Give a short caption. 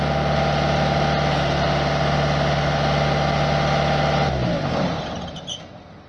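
Bobcat T190 compact track loader's Kubota four-cylinder diesel running at a steady speed.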